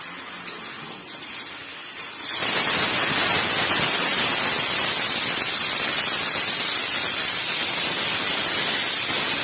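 Aluminium pressure cooker blowing its whistle: the weight lifts and steam vents in a loud, steady hiss that starts abruptly about two and a half seconds in, with quieter hissing before it. This is one of the whistles that show the cooker is up to pressure and that are counted to time the cooking.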